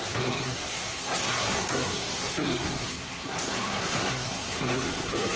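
Box film overwrapping machine running: a steady low hum under sharp mechanical clacks that come about once a second.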